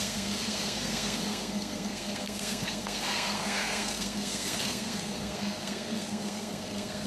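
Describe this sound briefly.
Soft rustling and crackling of leaves and branches as elephants feed in thorny bush, over a steady low hum.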